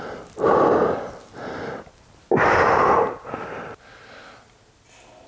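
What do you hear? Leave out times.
A man breathing hard under exertion while holding a kettlebell overhead.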